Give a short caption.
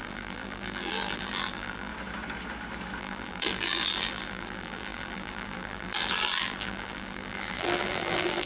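Scattered knocks and clinks of a kitchen knife, plate and plastic cutting board as diced onion is scraped off the board onto a plate.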